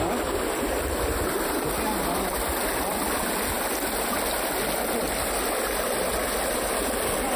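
A river flowing steadily, a constant rushing of water.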